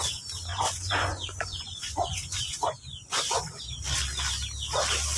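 Chickens clucking faintly, a loose run of short clucks.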